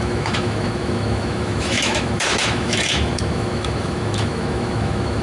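A few light metallic clicks and clinks as small gear-shifter parts are handled on a metal workbench, most of them bunched together about two to three seconds in, over faint room tone.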